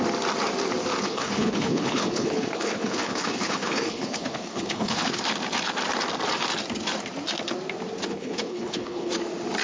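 Plastic tarp crinkling and rustling as it is lifted and dragged, with loose peat, perlite and sand pattering and sliding into a heap. The crackle is busiest about halfway through, and a shovel works into the pile near the end.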